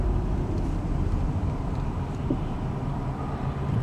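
Car engine and road rumble heard from inside the cabin as the car is driven slowly and pulled off to the side: a steady low rumble with a faint engine hum.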